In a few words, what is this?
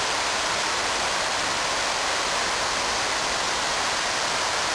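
water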